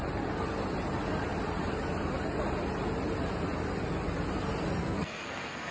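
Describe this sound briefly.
Floodwater rushing hard through a courtyard and around steel barricades: a loud, steady roar of torrential water.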